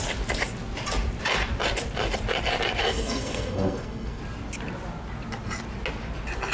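Cutlery clinking and scraping against dishes during a meal, with several sharp clinks, the loudest about a second in and twice near the end.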